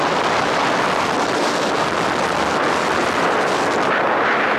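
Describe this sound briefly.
FPV drone's electric motors and propellers in flight.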